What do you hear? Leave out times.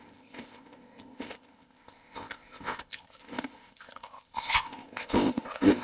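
Close-miked crunching of carbonated ice being bitten and chewed.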